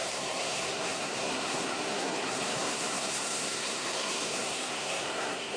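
Keihan 7000-series VVVF electric train running past the platform as it leaves, with a steady rush of wheels and motors. The sound cuts off suddenly just before the end.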